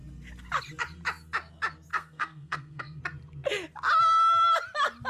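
A man laughing hard in quick, rhythmic bursts, about three to four a second, then one loud, high-pitched held cry lasting about a second.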